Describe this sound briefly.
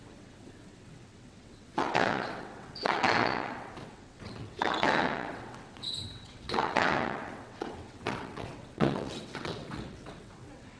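Squash rally on a glass-walled court.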